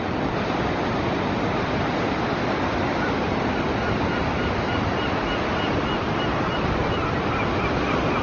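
Steady rush of sea water and waves at a harbour mouth, with wind buffeting the microphone and adding a low rumble.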